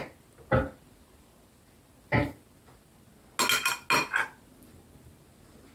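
Metal spoon clinking and scraping against a small glass bowl while eating, a handful of short separate clinks, the loudest cluster a little under four seconds in.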